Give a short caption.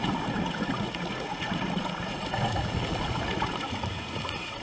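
Scuba diver's regulator breathing underwater.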